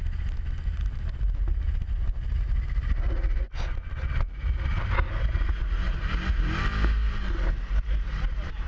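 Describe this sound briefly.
Snowmobile engine running as the machine is ridden across snow, its pitch rising and falling with the throttle.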